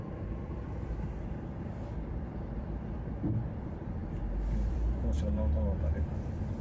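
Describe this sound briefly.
Steady low engine and road rumble inside a car's cabin as it creeps forward in slow toll-gate traffic.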